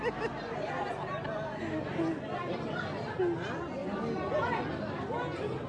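Several people talking at once: overlapping conversational chatter.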